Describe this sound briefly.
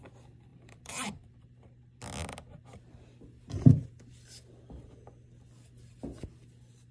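Plastic zip ties being threaded and pulled tight around a fuel hose on a plastic oil tank.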